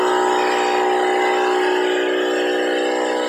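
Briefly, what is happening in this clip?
A 10 HP herb grinding machine runs at full speed with a loud, steady whine of several tones over a hiss while dried roots are fed into its hopper.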